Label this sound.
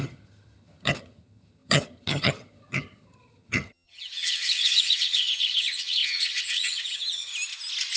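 cow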